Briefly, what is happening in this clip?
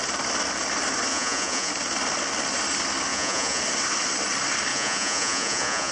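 Turbine helicopter running up on the pad.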